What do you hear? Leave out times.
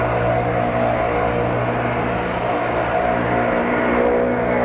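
Steady drone of a motor vehicle's engine running at an almost constant pitch.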